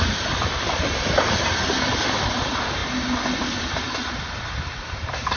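Intercity passenger coaches rolling past on the track: a steady rumble of wheels on rail with scattered clicks, easing a little as the last coach goes by near the end.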